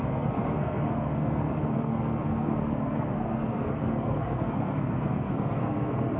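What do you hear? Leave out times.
The right-hand Shvetsov ASh-82T 14-cylinder radial engine of an Ilyushin Il-14 running steadily with its propeller turning, on a ground run-up to test it after its oil cooler was replaced.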